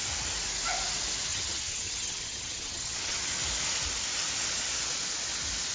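Garden hose spraying water onto shrubs and grass: a steady hiss of spray that cuts off suddenly at the very end.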